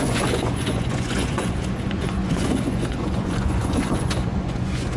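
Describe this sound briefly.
Steel square-link snow tire chain jingling and clinking as it is draped over a tire and fitted by hand.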